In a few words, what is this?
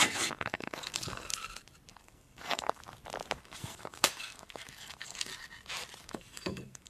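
hand saw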